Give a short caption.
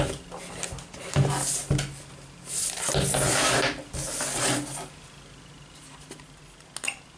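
Handling noise from a Zorki-4 camera and its leather case.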